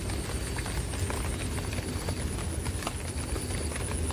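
Rain falling on banana leaves: a steady low rumble with scattered sharp ticks of drops striking the leaves, and a thin high steady tone above it.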